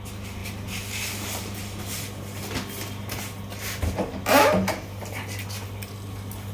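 Rustling and rubbing handling noise from a phone moved about against an aquarium, over a steady low electrical hum, with one louder scuff about four and a half seconds in.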